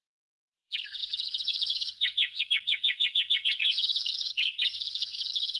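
Birds chirping, starting about a second in: fast, high trills of many quick notes, with a stretch of slower, separate downward-sliding chirps in the middle.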